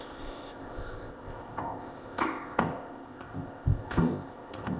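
A few sharp clicks and light knocks of a screw being set and turned into an IKEA cabinet panel with a magnetized hand screwdriver, the loudest knock about four seconds in.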